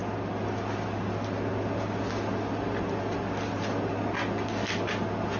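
Steady low hum, then from about four seconds in a few sharp clicks and a brief rustle as small metal parts and hand tools are handled.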